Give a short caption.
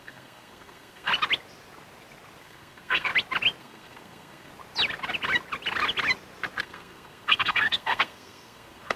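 Bulbuls calling in quick runs of short, sharp chirps.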